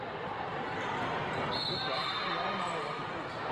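A volleyball bouncing on a gym floor amid voices in a large, echoing hall, with a brief high squeak about one and a half seconds in.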